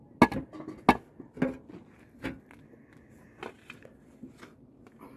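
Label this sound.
mattock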